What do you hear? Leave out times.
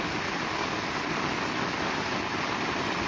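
Heavy rain pouring steadily, a dense, unbroken hiss with no let-up or thunderclap.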